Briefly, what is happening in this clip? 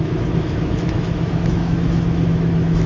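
Mercedes-Benz Citaro C2 Hybrid city bus's diesel engine idling while standing at a stop.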